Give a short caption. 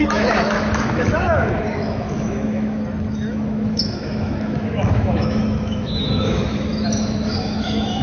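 Live indoor basketball play in a gym: a basketball bouncing on the hardwood court, sneakers squeaking in short high chirps, and players' voices calling out, with a steady low hum underneath.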